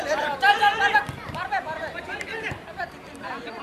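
Several people talking and calling out at once, overlapping chatter with no clear words, loudest in the first second and a half.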